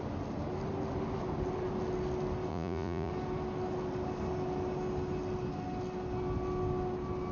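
Steady mechanical rumble with a steady droning hum over it.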